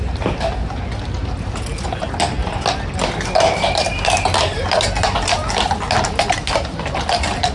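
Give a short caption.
A shod cavalry horse's hooves clip-clopping on stone paving as it walks.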